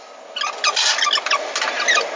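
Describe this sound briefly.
A hand wrench or ratchet working the inner fender bolts of a 1961 GMC truck.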